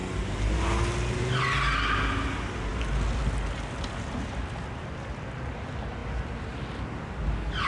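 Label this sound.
minivan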